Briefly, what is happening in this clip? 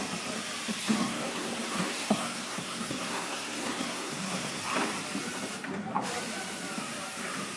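A steady hiss with a faint wavering whine, broken by scattered short knocks and scrapes as two dogs bite and drag a plastic car bumper cover across a concrete floor.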